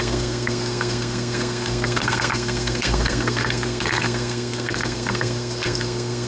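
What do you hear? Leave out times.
Irregular light clicks and taps of plastic model-kit parts and wiring being handled and pressed into place, over a low steady electrical hum.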